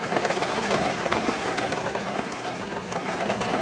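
Heavy rain falling on a car's windscreen: a dense, steady patter of countless drops, with a faint low steady hum beneath it.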